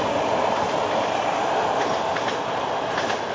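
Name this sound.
train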